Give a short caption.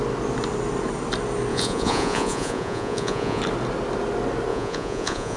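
Small clicks and scrapes of a soldering iron tip and fingers working the pins of a board-mounted connector on a circuit board, over a faint steady hum.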